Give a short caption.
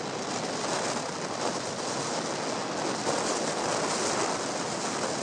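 Steady road noise of a moving car: tyres on asphalt mixed with wind rush, even throughout with no changes.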